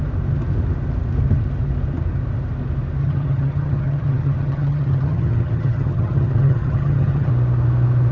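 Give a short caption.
Saab 900's engine and road noise heard from inside the cabin while driving.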